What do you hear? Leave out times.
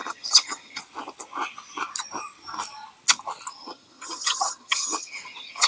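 A man chewing and crunching mouthfuls of crisp lettuce and braised pork intestines, with many irregular wet mouth clicks and crackles.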